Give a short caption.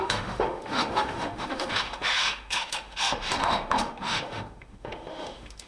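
Small countersunk bolts and nuts being tightened on a steel bracket with a screwdriver and a socket: irregular scraping, rubbing and clicking of metal tools and parts.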